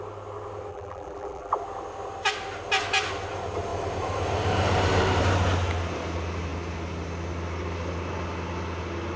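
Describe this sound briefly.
IMV100 track recording railcar passing over a bridge: its engine hum and running noise.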